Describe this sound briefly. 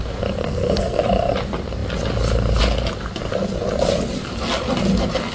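British Shorthair cats purring steadily in slow, even pulses while the kittens nurse.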